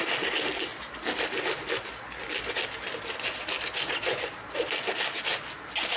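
Kitchen knife cutting through the tough, fibrous outer leaves and stem of a globe artichoke: a quick run of short, uneven scraping cuts, several a second.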